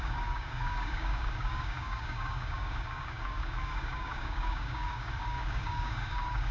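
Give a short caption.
Hang-glider variometer beeping steadily in short repeated pips.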